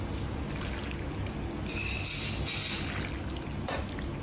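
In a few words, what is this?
pouring liquid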